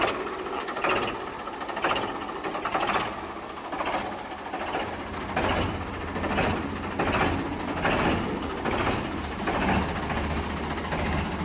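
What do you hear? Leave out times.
1994 Ford 3600 tractor's three-cylinder engine running steadily with a low hum.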